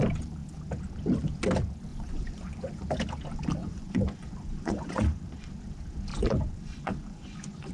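Small waves slapping and lapping against the hull of a small boat, in irregular splashes about a second apart.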